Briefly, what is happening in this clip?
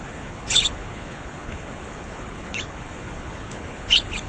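Eurasian tree sparrows giving short, high chirps, faint, often two or three in quick succession.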